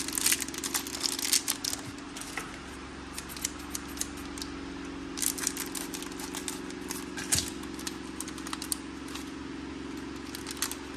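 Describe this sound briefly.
Foil wrappers on small toy surprise packets crinkling as they are unwrapped by hand.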